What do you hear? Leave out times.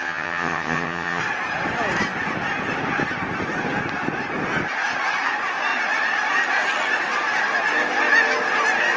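A huge flock of geese flying over, many birds honking at once in a steady, continuous din.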